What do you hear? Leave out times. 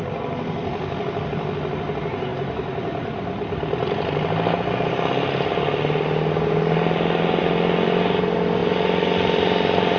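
Antique tractor engine pulling the sled at full throttle.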